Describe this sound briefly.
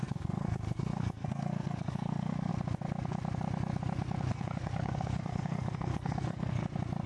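Dirt bike engine running under throttle while riding a sandy woodland track, eased off briefly a few times.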